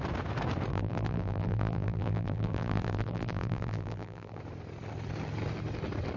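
Steady low drone of a car driving along a road, with wind buffeting the microphone; it eases briefly about four seconds in.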